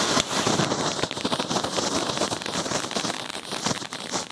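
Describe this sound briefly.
Panda GP1340 Skull fountain battery burning with a steady loud hiss of spraying sparks.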